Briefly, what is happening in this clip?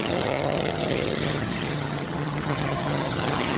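Several racing karts' small engines buzzing steadily as they lap the track. The pitch rises and falls as the karts accelerate out of corners and back off.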